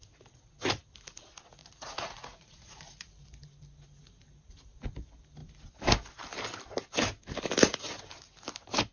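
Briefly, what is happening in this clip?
Glossy slime being squeezed, stretched and folded by hand: irregular sticky clicks and crackling pops, with a couple of quieter spells.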